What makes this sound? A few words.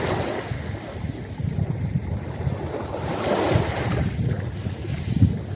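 ocean waves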